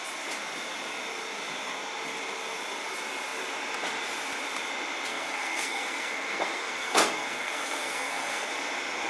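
Steady running noise inside a stationary 205-series electric train car, with a thin high steady tone from its air-conditioning and onboard electrical equipment. A single sharp click about seven seconds in.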